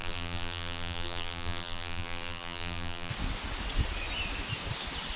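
A small songbird singing a quick run of about five short, high, falling notes, then a few fainter notes, over a steady low rumbling background noise.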